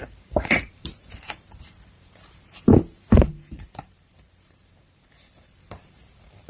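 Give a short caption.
Tarot deck being shuffled and handled.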